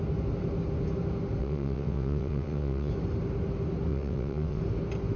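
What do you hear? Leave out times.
Cabin sound of an Airbus A320 with IAE V2500 engines at low power: a steady low rumble with a constant hum.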